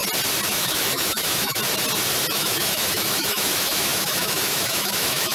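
Small waterfall pouring over rocks into a pool: a steady, even rush of falling water.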